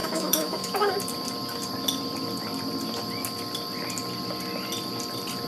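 Steady high-pitched trill of crickets, with a few faint clicks of chopsticks and utensils against plates.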